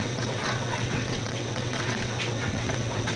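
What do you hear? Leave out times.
Ballpoint pen writing on notebook paper: faint, irregular scratches and ticks of the pen tip, over a steady low hum.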